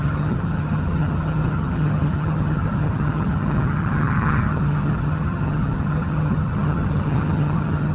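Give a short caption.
Steady wind and road rumble while riding an Emmo Zone S electric motorcycle.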